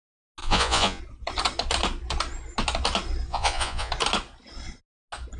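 Typing on a computer keyboard: a quick, continuous run of keystrokes starting about half a second in, a brief pause near the end, then a few more keystrokes.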